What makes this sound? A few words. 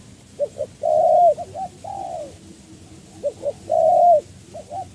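dove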